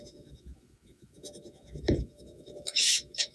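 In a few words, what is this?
crayon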